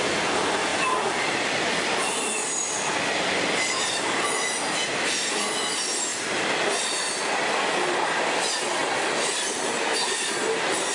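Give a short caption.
Norfolk Southern mixed freight train cars rolling past at close range: a steady loud roar of steel wheels on rail, with repeated clatter and brief high-pitched wheel squeals coming and going.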